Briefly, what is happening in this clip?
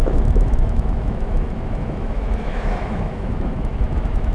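Yamaha Tracer 9 GT's three-cylinder engine running on the move, a steady low drone mixed with wind noise on the microphone.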